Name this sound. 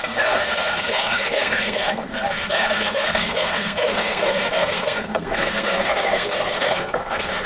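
scrubbing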